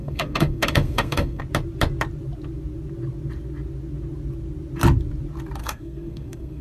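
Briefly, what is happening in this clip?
Metal door latch clicking and rattling as it is worked by hand on a wooden door.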